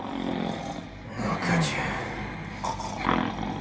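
A man snoring loudly in exaggerated, comic fashion, with two louder snores about a second and a half apart.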